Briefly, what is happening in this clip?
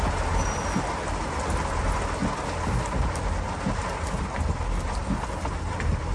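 Honda Civic heard from inside the cabin, rolling slowly: a steady low rumble of engine and tyres on wet pavement, with a few scattered light ticks.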